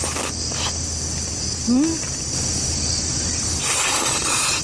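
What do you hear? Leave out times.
Crickets chirring steadily in a continuous high trill.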